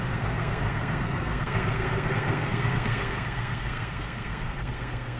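Sherman tank's engine running steadily as the tank creeps forward, a low hum that slowly fades.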